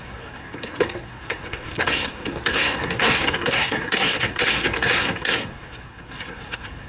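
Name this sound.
ratchet wrench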